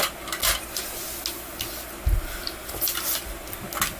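Scattered light clicks and taps of a 1:24 scale diecast car being picked up off a wooden floor and handled, with a dull thump a little over two seconds in.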